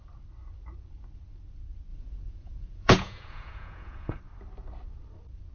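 A single rifle shot about three seconds in, with a long echo rolling away after it, then a fainter sharp crack about a second later.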